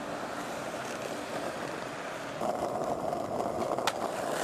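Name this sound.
skateboard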